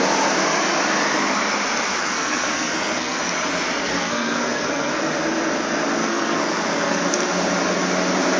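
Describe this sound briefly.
Steady road-traffic noise from cars passing through an intersection.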